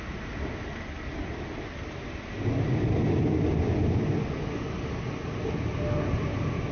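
Thunder: a deep rumble breaks in suddenly about two and a half seconds in, swells for a couple of seconds, then rolls on more softly.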